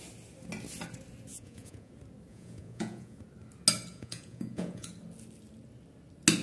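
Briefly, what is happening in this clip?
Plastic serving spoons knocking and scraping against plates as food is dished out.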